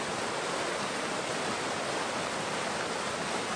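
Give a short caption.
Fast river rapids rushing over rocks, a loud, steady, unbroken sound of whitewater.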